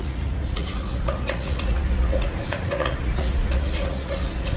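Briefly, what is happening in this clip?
Carrot slices being pushed off a wooden cutting board into a pot of broth: scattered light clicks and knocks.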